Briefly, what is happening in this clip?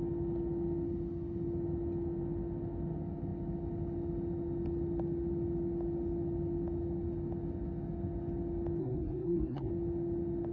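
Steady jet engine and airflow rush heard inside the cabin of an Airbus A321neo airliner, with a constant droning tone that holds level. A couple of faint clicks stand out briefly.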